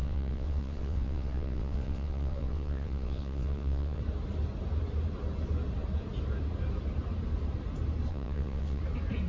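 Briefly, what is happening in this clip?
Steady low road and engine rumble inside a moving vehicle's cabin as it drives along city streets and over a bridge.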